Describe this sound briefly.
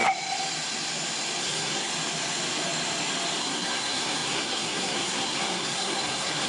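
Steam locomotive standing with steam hissing steadily from it.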